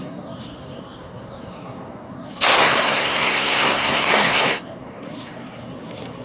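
A glass bowlful of water poured into an aluminium wok holding sugar, a loud splashing pour lasting about two seconds that starts and stops abruptly a little before the middle; it is the water for a sugar syrup.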